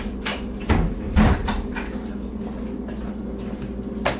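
Several sharp knocks and bumps off-microphone, the loudest about one and a half seconds in and a last one near the end, over a steady low hum.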